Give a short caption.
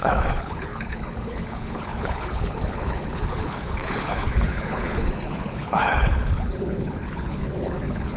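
Small waves washing steadily on a rocky lakeshore, with gusts of wind buffeting the microphone and a few short scraping sounds.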